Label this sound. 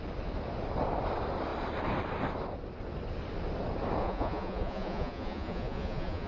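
motorcycle wind noise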